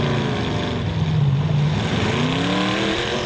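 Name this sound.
car engine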